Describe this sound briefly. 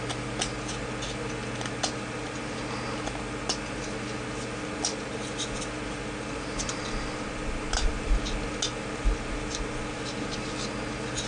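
Knife whittling a small piece of wood by hand.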